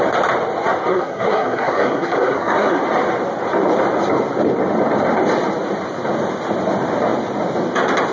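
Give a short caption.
Candlepin bowling alley noise: a continuous rumble that swells and fades.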